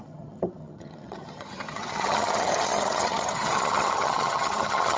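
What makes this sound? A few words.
chicken plucker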